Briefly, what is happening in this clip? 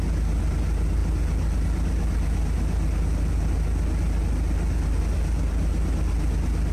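Small passenger ferry under way: its engine runs at a steady, loud low drone, mixed with the rush of water and wind.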